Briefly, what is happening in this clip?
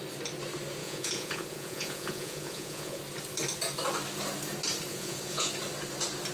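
Wooden spatula stirring and scraping a thick dhido dough of flour and water around a frying pan.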